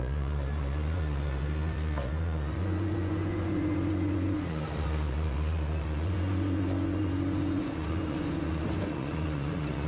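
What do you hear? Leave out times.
A John Deere logging machine's diesel engine running continuously.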